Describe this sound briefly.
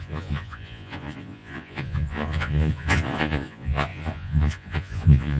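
Water slapping and sloshing against the hull of a drifting bamboo-outrigger fishing boat, with irregular knocks and rustles as a fishing line is handled over the side.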